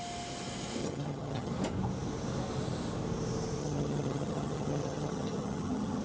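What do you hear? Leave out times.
Electric commuter train running along the track, heard from the front of the car as a steady rumble of wheels on rails.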